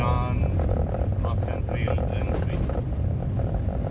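Steady low drone of a Jeep Cherokee XJ's engine and road noise inside the cabin while driving, with short bits of a man's voice.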